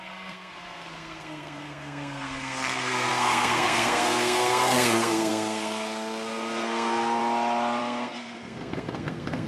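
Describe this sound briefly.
Ford Sierra 4000 hill-climb race car engine at full throttle, accelerating hard up through the gears, the revs climbing and dropping sharply at each upshift.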